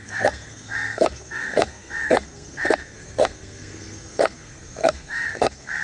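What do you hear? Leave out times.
Kitchen knife chopping cabbage on a plastic cutting board.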